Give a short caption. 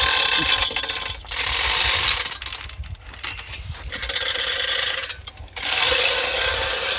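Chain hoist being worked to lift the borewell pipe.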